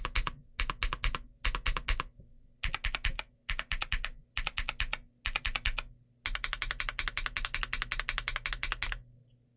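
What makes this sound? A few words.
mechanical keyboard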